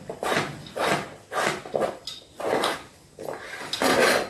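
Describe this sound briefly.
Kitchen knife chopping peeled raw potato on a plastic cutting board.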